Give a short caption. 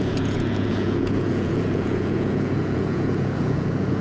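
Distant motor engine running steadily, a low, even hum.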